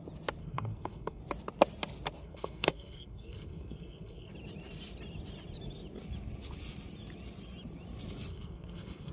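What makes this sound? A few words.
dough kneading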